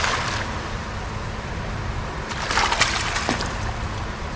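Water splashing twice in a seabird exhibit pool, briefly just after the start and again about two and a half seconds in, over a steady low rumble and hum.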